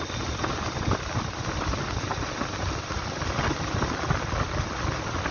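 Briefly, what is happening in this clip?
Bajaj Pulsar 150's single-cylinder four-stroke engine running steadily at cruising speed, heard from the rider's seat and mixed with wind rushing past the microphone.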